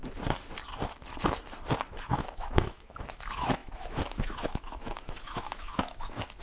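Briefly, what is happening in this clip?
Crushed ice being chewed close to the microphone: a rapid, irregular run of crisp crunches. A metal spoon digs into crushed ice in a steel pitcher between mouthfuls.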